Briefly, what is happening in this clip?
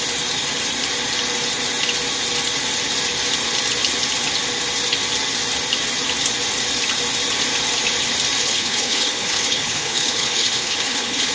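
Maytag Centennial top-load washer filling its tub with water: a steady, unbroken rush of water spraying in. The fill is for the rinse stage of its delicate cycle.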